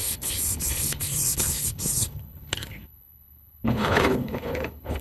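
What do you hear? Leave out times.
Aerosol can of green spray paint hissing in many short bursts with brief breaks between them, as a plastic pedal-tractor hood gets a coat of paint.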